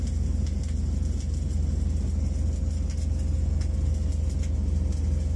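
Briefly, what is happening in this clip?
Mechanized orbital MIG welding carriage running a weld around a steel pipe: faint crackle of the welding arc over a steady low machine hum, which is the loudest sound.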